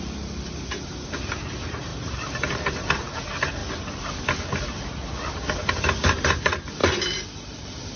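Hot oil sizzling in a steel frying pan with ginger-garlic paste and cumin frying in it, while a metal ladle clicks and scrapes against the pan, ending in a louder ringing clink about seven seconds in.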